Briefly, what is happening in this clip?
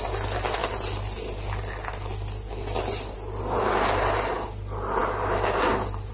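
Hands scooping, sifting and rubbing through a pile of dry, crispy crushed soap flakes: crisp rustling and pattering of the small soap pieces, swelling and fading with each handful.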